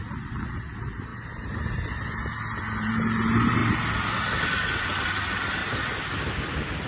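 Land Rover Discovery engine running as the 4x4 drives out of a river ford, water rushing and splashing off its wheels, getting louder as it comes close and passes by.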